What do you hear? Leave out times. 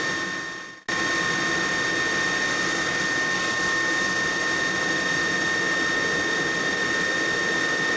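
Fryer ET-21 CNC lathe machining a metal part with its live-tooling turret: steady machine and cutting noise under a constant high whine.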